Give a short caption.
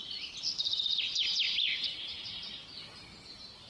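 A songbird singing.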